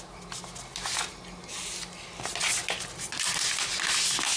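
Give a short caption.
Packaging being handled during a tablet unboxing: crinkling and rustling with scattered light clicks and taps.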